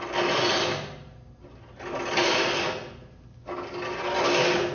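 The 1-inch blade of a Laguna LT14 SE bandsaw, driven by turning the wheel by hand, rasping its teeth into a dust-collection baffle to cut a kerf in it. It comes in three surges of about a second each, one for each push of the wheel.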